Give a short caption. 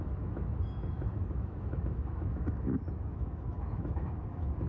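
Tokyu new 5000 series electric train running at speed, heard from inside the driver's cab: a steady rumble of wheels on rails.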